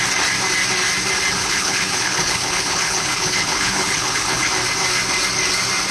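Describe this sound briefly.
Handheld electric blender with a whisk attachment running steadily as it whips egg yolks with sugar in a plastic jug: a constant motor noise with a thin high whine.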